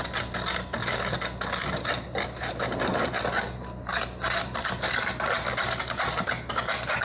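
Small plastic spoon stirring baking soda into water in a clear plastic cup: rapid, irregular clicks and scrapes of the spoon against the cup, getting busier in the second half.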